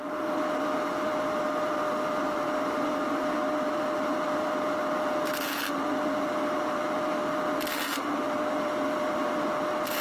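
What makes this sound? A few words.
welder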